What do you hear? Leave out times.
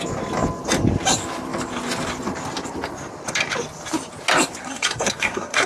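Irregular clicks, knocks and rattles of hand tools and parts being worked while fitting the heater box and its studs into the car.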